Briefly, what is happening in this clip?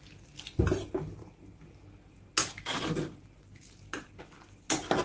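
A metal utensil knocking against a cooking pot while stirring a pot of mung bean stew.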